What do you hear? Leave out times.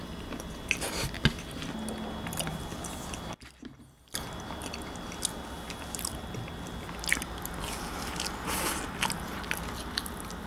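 Close-miked chewing and wet mouth sounds of eating soft chocolate cake, with many short sharp clicks scattered through.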